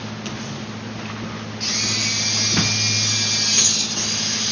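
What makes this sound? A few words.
servo motor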